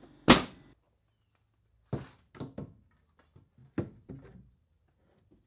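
Wooden knocks and thuds of framing lumber being set into a door opening as a stud is fitted under the header: one sharp, loud bang about half a second in, then a run of lighter knocks a couple of seconds later.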